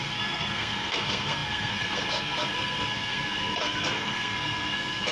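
Knife cutting through a green pepper held in the hand, a few faint crisp cuts, about three, over a steady background hum.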